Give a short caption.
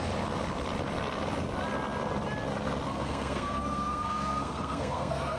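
Helicopter rotors and turbine engines running close by at lift-off: a steady low rotor thrum under a broad rushing noise.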